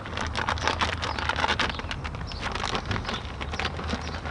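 Grain spawn poured from a plastic bag onto the cut top of a hardwood log: a faint, irregular patter of many small ticks as the grains land, with soft crinkling of the bag.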